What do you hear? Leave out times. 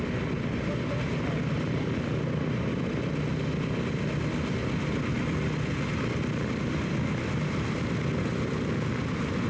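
Boeing B-17G Flying Fortress taxiing, its four Wright R-1820 Cyclone nine-cylinder radial engines running at low power in a steady, loud drone.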